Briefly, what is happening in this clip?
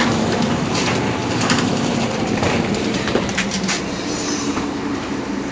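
Mercedes-Benz Citaro Facelift city bus idling at a stop, its diesel engine running steadily with scattered clicks.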